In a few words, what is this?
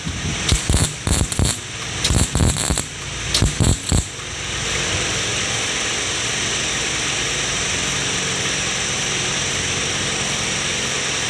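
arc welder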